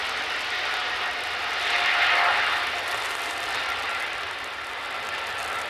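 Boeing 777's twin jet engines at take-off thrust during its roll down a wet runway. A steady rushing roar with a faint whine is loudest about two seconds in, then slowly fades as the jet passes.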